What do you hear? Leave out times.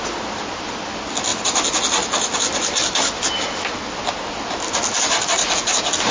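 A knife cutting and scraping a shallow hollow into a sheet of packing foam.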